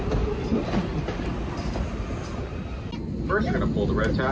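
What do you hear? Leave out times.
Steady low rumble of a jet bridge and airliner cabin during boarding.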